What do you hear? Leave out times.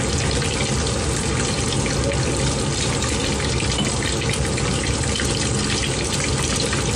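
Breadcrumbed Korean corn dogs on wooden skewers sizzling steadily as they shallow-fry in hot oil in a frying pan, with a constant fine crackle and a few sharper pops.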